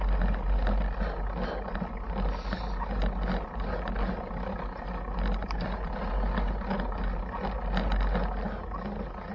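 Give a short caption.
Wind rumbling over the microphone and road noise from a bicycle being ridden through city streets, with small rattles and clicks throughout.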